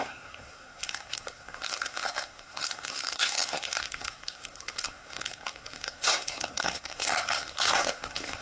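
Foil wrapper of a baseball card pack crinkling and tearing as it is ripped open and the cards are slid out. The crackling starts about half a second in and is loudest in a few bursts near the end.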